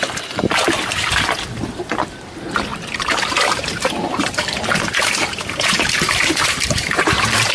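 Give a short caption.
Water splashing and streaming off a mesh net bag as it is hauled up out of the water by its rope, with dripping and sloshing throughout.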